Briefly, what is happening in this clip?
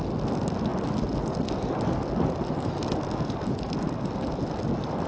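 Steady wind noise on the microphone of a handlebar-mounted camera on a road bike moving at speed, mixed with tyre noise on the road.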